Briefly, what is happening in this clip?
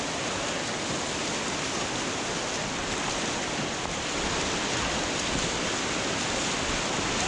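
Whitewater rapids rushing and splashing around a kayak, a dense, steady roar of water.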